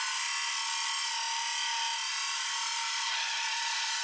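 Battery-powered saw with a metal-cutting blade cutting through the Corvette's stock exhaust, running steadily at one high-pitched note with a dense grinding hiss of blade on metal.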